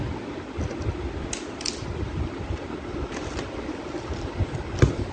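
Electric fan humming steadily, with a few short knocks and rustles of a cardboard box being handled and its flaps opened; the sharpest knock comes about four and a half seconds in.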